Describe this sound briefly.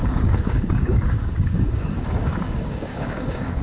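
Mountain bike rolling fast down a rocky dirt trail: tyres rumbling over dirt and rock, with wind buffeting the microphone.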